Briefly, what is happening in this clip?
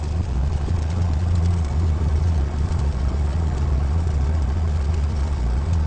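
Cessna 172SP's four-cylinder Lycoming IO-360 engine and propeller running at low taxi power, a steady low drone heard from inside the cabin.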